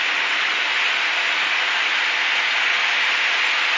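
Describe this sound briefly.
Steady cockpit noise of a Cessna 152 rolling on the runway.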